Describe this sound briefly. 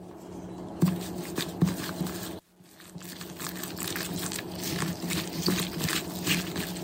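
A hand in a plastic glove tossing sliced bamboo shoots, cucumber and chives with chili paste in a glass bowl: faint, irregular wet crunching and squishing, in stretches broken by sudden cuts.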